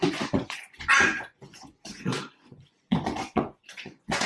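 Cardboard box rustling and scraping in several short, irregular bursts as a small child climbs into it.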